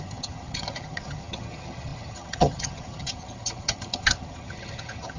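Scattered light plastic clicks and taps as a plastic connector cover is worked back onto a Dyson Airblade's motor housing, with two louder clicks, one just after the start and one near the middle.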